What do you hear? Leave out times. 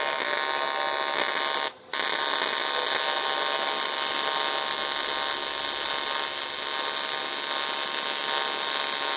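AC TIG welding arc on 1 mm aluminium sheet at about 70 A, buzzing steadily.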